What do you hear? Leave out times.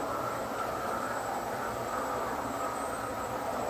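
Waterjet cutting head of a Techni Intec 612 running at up to 66,000 psi: a loud, steady jet noise as it cuts a plate at the water surface of the catcher tank, over a steady low hum.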